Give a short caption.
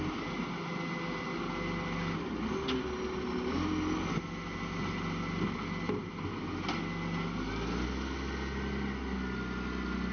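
Diesel engines of side-loading garbage trucks running.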